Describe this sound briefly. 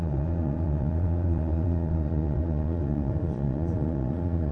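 Steady cabin drone of a Boeing 737-800, the engines' and airflow's rumble with a high, held tone over it.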